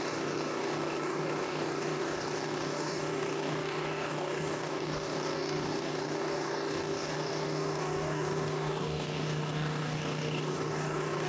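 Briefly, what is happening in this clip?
Small gasoline engine of a portable dewatering pump running steadily at full throttle, with the rush of water from its discharge, as it pumps out a swamped boat.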